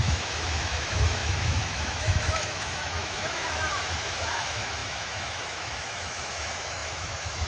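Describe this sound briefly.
Gusts of wind rumbling on a phone microphone at irregular intervals, over a steady outdoor hiss.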